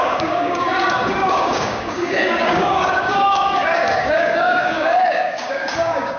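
Several overlapping voices of players and onlookers chattering and calling out in an echoing gymnasium, with scattered sharp knocks through it.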